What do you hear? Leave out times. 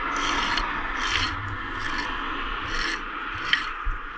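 Short scraping and rubbing strokes of bricklaying work against mortar and brick, about ten at uneven spacing.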